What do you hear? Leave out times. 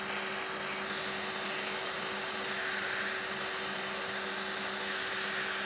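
Electric nail drill running steadily with a flat disc bit, sanding the edge of a nail: a constant low motor tone under a rasping grind.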